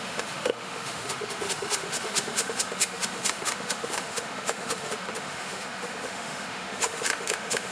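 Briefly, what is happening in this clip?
A coconut-processing machine working a coconut.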